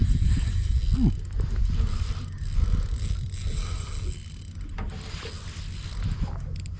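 Spinning fishing reel being wound with a mechanical ticking, over a steady low rumble.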